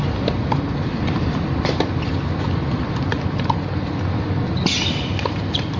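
Tennis rally on a hard court: sharp, scattered racket-on-ball hits and footfalls over a steady low hum, with a short shoe scuff on the court about four and a half seconds in.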